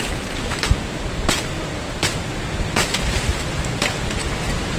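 Machete chopping wood: about five sharp strikes, a little under a second apart.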